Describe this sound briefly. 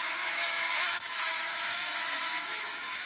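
Quadcopter drone flying.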